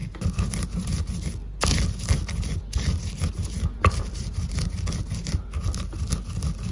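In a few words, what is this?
mortar and pestle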